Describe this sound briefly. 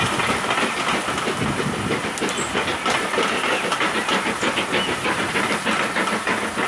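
Steam-hauled passenger train running past, hauled by 8F 2-8-0 No. 8476: the coaches' wheels clatter over the rail joints in an even rhythm, with the hiss and exhaust of the steam locomotive ahead of them.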